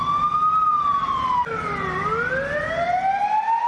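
Police siren wailing in a slow rise and fall. About halfway through the pitch drops low, then climbs steadily back up.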